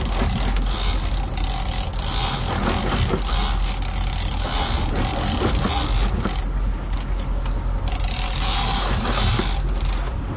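Sportfishing boat's engines running with a steady low hum under a rush of wind and water, which eases briefly twice in the second half. A big-game reel is being cranked against a fish, a mechanical whir in the mix.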